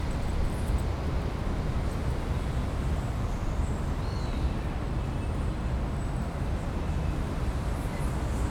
Parque Trianon - Tenente Siqueira Campos - Rua Peixoto Gomide, 949 - Cerqueira César, São Paulo - SP, 01409-001 - Ponte do Parque Trianon
O áudio da paisagem sonora foi gravado na começo da ponte dentro do Parque Trianon, em São Paulo - SP, Brasil, no dia 25 de abril de 2019, às 12:00pm, o clima estava ensolarado e com pouca ventania, nesse horário estava começando o movimento dos transeuntes de São Paulo na hora do almoço. Foi utilizado o gravador Tascam DR-40 para a captação do áudio.
Audio; Paisagem Sonora; Ambientação;Parque Trianon